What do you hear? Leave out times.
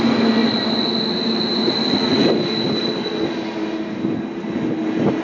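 Double-deck electric passenger train approaching and running through the station, with a slowly falling whine as it nears.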